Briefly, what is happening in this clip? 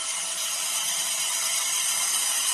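HO scale model freight train, a Norfolk Southern diesel hauling gondolas, running along the track with a steady mechanical whir and clatter of motor, gears and wheels.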